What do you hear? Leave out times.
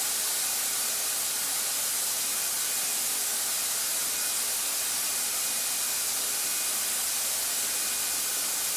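Harbor Freight HVLP turbine paint sprayer running, blowing a constant loud rush of air through its hose and spray gun during base-coat spraying, with a faint high whine from the turbine.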